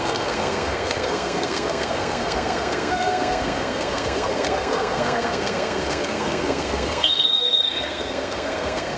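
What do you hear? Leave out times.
Indoor swimming pool during a freestyle race: a steady murmur of spectators' voices mixed with the splashing of swimmers.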